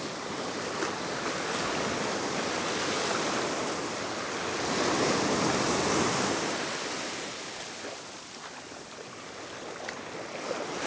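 Surf washing onto a sandy beach: a steady hiss of breaking water that swells, eases, and builds again near the end as successive waves come in.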